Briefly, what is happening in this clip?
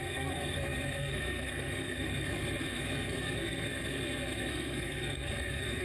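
Dirt late model race car's V8 engine running loud and steady, heard from inside the cockpit.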